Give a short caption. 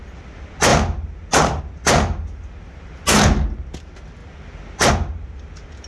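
Glock 17 9mm pistol firing 115-grain Fiocchi Perfecta rounds in an indoor range.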